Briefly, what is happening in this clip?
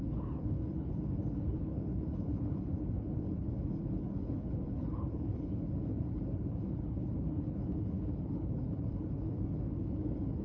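Steady cabin noise inside a Boeing 737-700 airliner on approach: the low rumble of the CFM56-7B engines and the rush of air over the fuselage.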